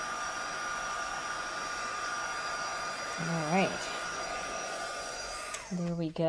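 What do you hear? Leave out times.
Embossing heat tool blowing hot air in a steady rush with a high whine, melting white embossing powder on card.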